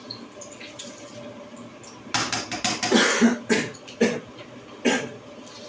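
Breadcrumbed fish frying in a pan of hot oil with a faint steady sizzle, broken about two seconds in by a run of several coughs over about three seconds.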